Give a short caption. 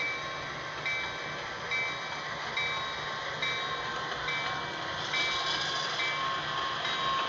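Soundtraxx Tsunami 2 sound decoder playing a diesel locomotive engine sound through the small speaker of an HO-scale brass Santa Fe FT A-B set as it runs, steady with a regular pulse and several held tones.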